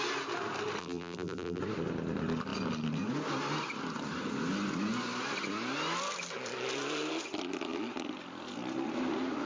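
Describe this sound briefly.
Rally car engine at full throttle on a gravel stage, its pitch climbing and dropping sharply again and again as it shifts up through the gears, over a steady rush of tyres and gravel.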